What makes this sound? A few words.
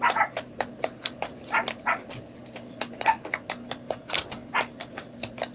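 slime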